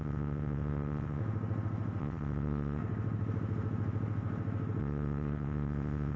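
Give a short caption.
Harbour launch's engine running steadily with a loud, even hum as the boat moves across open water.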